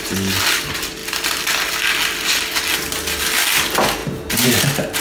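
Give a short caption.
Aluminium foil crinkling and crackling as hands pull it open, in irregular small crackles.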